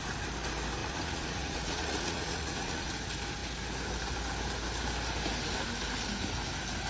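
Concrete pump running steadily as concrete is pumped through its delivery hose onto a reinforced slab, an even engine-like drone with a low hum.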